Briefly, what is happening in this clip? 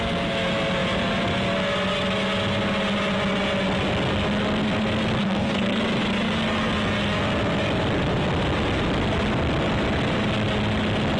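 HobbyKing X230 quadcopter's motors and propellers running, heard loud through the quad's onboard camera microphone: a steady hum whose pitch wavers with the throttle.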